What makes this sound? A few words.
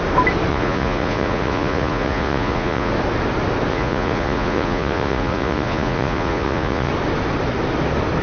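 ambient noise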